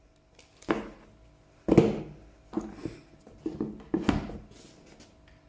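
Handling noises as a pair of sneakers is lifted from a cardboard shoebox lined with tissue paper and set down on the box: a run of knocks and short rustles, the loudest about one and a half seconds in.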